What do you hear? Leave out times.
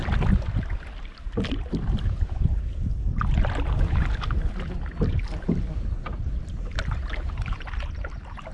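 Canoe paddling.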